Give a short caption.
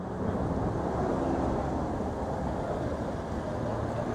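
Steady city street noise of traffic, with wind on the microphone.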